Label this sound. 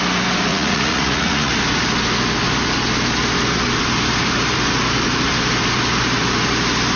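pump engine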